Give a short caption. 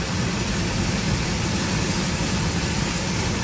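Steady road noise inside a car cabin, driving at highway speed on a rain-wet road: a constant low rumble of engine and tyres.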